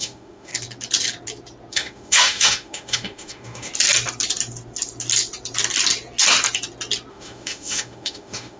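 Foil wrapper of a baseball card pack being torn open and crinkled by hand, in irregular sharp crackles and rips. The loudest tear comes about two-thirds of the way through.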